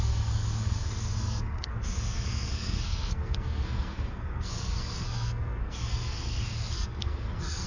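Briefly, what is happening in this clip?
Aerosol spray paint can hissing in long passes, broken by short pauses about a dozen times, over a steady low rumble.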